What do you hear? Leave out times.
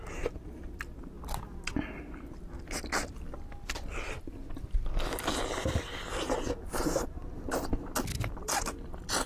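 Close-up eating sounds of a man eating boiled fish head and rice by hand: chewing, lip smacking and sucking at the fish, with many sharp little clicks.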